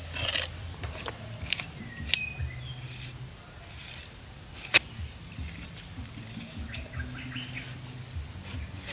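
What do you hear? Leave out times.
Irregular light clicks and knocks of handwork with building materials.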